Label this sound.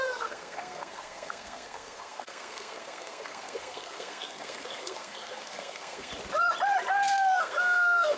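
rooster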